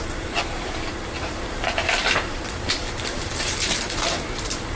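Pages of a hardcover picture book being handled and turned: short paper rustles and light taps, clustered about two seconds in and again about four seconds in.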